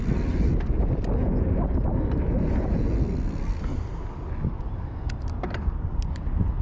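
Wind buffeting the microphone and tyres rolling on concrete as a mountain bike rides through a skatepark bowl. A handful of sharp clicks and rattles from the bike come about two-thirds of the way through.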